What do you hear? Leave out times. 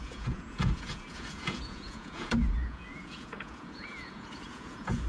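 Hatchet blows on wood.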